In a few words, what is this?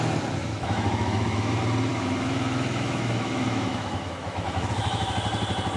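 motorcycle engine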